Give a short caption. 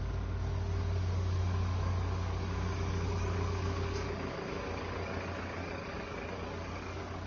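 Street traffic, with a large vehicle's engine running close by.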